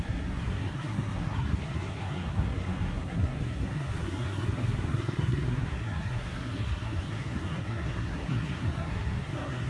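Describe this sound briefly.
Steady street traffic noise, with motorbikes passing on the road.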